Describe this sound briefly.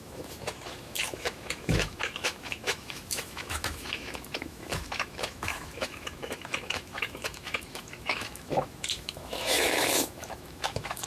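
Close-miked eating sounds: wet chewing with many small clicks and crunches, broken by a few longer slurps of noodles and spicy beef soup (yukgaejang).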